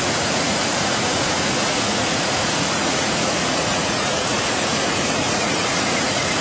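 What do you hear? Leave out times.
Small waterfall cascading over rock ledges and between boulders into a pool: a loud, steady rush of falling water.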